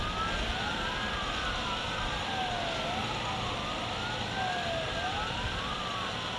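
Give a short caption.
Police car sirens wailing, two or more sweeping up and down at once and overlapping, over steady traffic noise.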